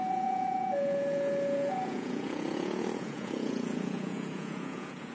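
Railway level-crossing warning alarm sounding two alternating tones, high then low, about a second each, stopping about one and a half seconds in as the passenger train clears the crossing. After it, the rumble of the departing train and motorcycles pulling away over the tracks, fading.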